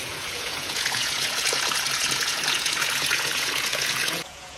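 Water trickling and splashing in a spring-fed stone water tank (bowli), growing louder about a second in and dropping off suddenly near the end.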